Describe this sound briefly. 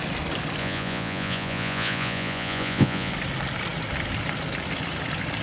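Floodwater running steadily, a trickling, streaming wash.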